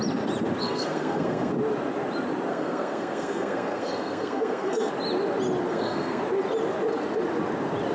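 Birds chirping in short, high calls scattered throughout, over a steady hum of distant city traffic.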